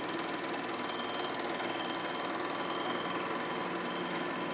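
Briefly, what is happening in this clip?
Cylinder honing machine running steadily, its hone stroking in a Harley-Davidson Sportster 1200 cylinder bore as the bore is honed oversize.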